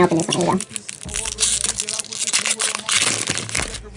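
Foil wrapper of a Pokémon trading-card booster pack being torn open and crinkled: a dense run of crackling and ripping from about a second in until just before the end.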